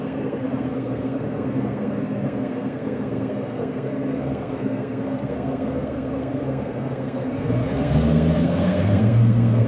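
Heavy diesel engine running steadily with a low hum, swelling louder for a couple of seconds about seven and a half seconds in before settling again.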